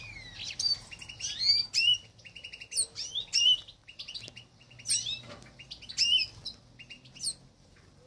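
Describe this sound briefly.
Young goldfinch × canary mule fledgling calling.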